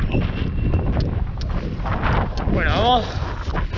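Wind buffeting an action camera's microphone, with scattered clicks and crunches from a bike rolling slowly over loose scree. A short wordless vocal sound, a hum or groan that bends in pitch, comes about three seconds in.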